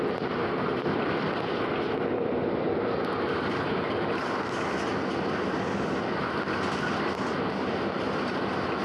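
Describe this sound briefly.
Cabin noise inside a Mascarello Gran Via-bodied Volksbus 17-230 OD city bus at road speed on a wet highway: the engine and tyres make a steady noise, with frequent sharp rattles and knocks from the body and fittings.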